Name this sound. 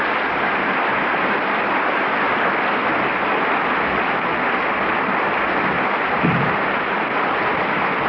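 applause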